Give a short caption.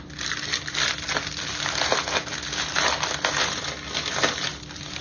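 Small plastic bags of diamond-painting rhinestone drills crinkling and rustling as they are handled, in irregular crackles.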